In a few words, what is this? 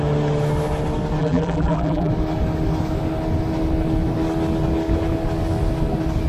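outboard motor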